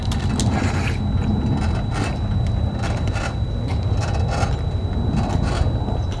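Shoes of a group of pallbearers scuffing and shuffling on concrete as they walk with a casket, about two scuffs a second, over a steady low rumble.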